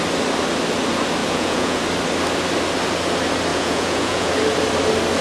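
Steady rushing roar under a covered railway platform as a Shinano Railway 115 series electric train approaches from a distance, with a low steady hum beneath. A faint short tone sounds about four and a half seconds in.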